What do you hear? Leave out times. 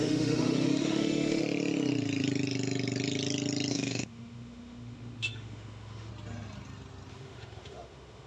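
Motorcycle and car engines labouring up a steep hairpin climb, revving and changing pitch under load, in several short clips that cut off abruptly one after another. The last clip is quieter, with a single sharp click in it.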